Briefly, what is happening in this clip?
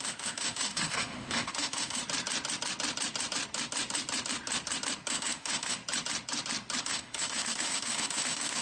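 IBM Model C electric typewriter typing a rapid test run of capital letters: its power-driven typebars strike the platen in a fast, even clatter over the steady hum of the running motor.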